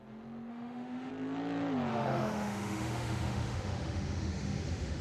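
Arrma Fireteam 6S RC car at full throttle: its brushless electric motor whines, rising in pitch as it speeds towards the camera, then the pitch drops as it passes about two seconds in, with tyre hiss on the tarmac.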